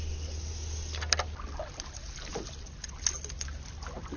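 Choppy water lapping and splashing lightly over a steady low rumble, with a few faint clicks.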